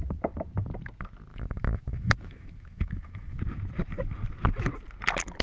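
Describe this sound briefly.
Seawater slapping and splashing against a camera at a kayak's waterline, over a low rumble of water buffeting the housing.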